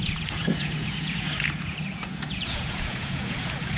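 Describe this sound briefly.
Scattered sharp clicks and knocks over a faint steady background: fishing gear being handled in a small boat on the water.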